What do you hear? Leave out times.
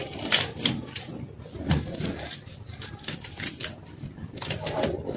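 Knife cutting a pompano.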